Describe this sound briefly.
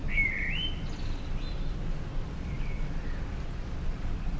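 Light rain falling steadily, with a songbird giving bursts of short chirping calls several times over it.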